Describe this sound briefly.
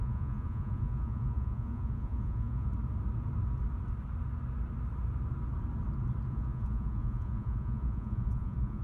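Volkswagen Polo driving at road speed, heard from inside the cabin: a steady low rumble of tyres and engine.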